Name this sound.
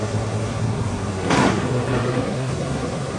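machinery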